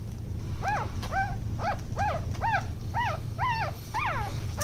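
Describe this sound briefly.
Newborn Maltese puppies crying.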